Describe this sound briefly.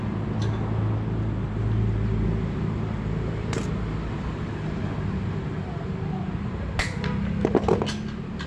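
Small clicks and light clatter of plastic and metal parts as an opened Vertex A3 mountain-bike trigger shifter is handled.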